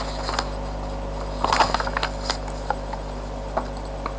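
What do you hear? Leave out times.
A paper leaflet and a plastic headset being handled close to the microphone: irregular rustles, taps and light knocks, over a steady low electrical hum.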